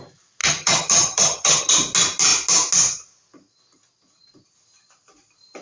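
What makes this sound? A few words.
hammer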